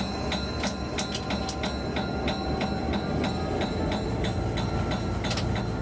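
EMD F3 diesel locomotive's 567 engine running steadily, heard from inside the cab, with frequent sharp clicks and rattles over the low hum.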